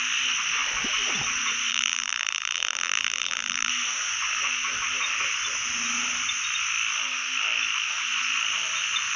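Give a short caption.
Breeding chorus of narrow-mouthed frogs (อึ่ง) calling all over a pond: a dense, steady chorus.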